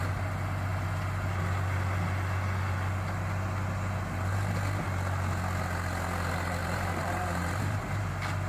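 Swaraj 855 FE tractor's diesel engine running steadily under load while hitched to a heavily loaded trolley stuck in mud, its note rising briefly about four seconds in.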